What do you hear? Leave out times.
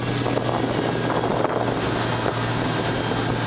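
Motorboat engine running steadily.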